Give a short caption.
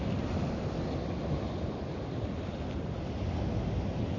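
Sea waves breaking and washing in a continuous surf, with wind rumbling on the microphone.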